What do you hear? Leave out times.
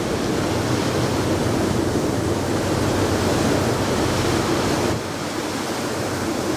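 Steady rushing noise of wind and water on the deck of a moving car ferry, with a low engine hum underneath.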